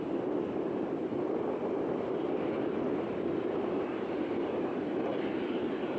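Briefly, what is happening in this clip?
Jet airliner's engines running steadily.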